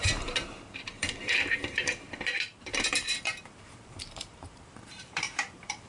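Metal clicks, clinks and a short rattle as a lock-picking vise and a brass lock cylinder are handled, moved and set down.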